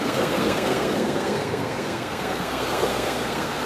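Sea surf washing against shoreline rocks: a steady rushing noise, with wind on the microphone.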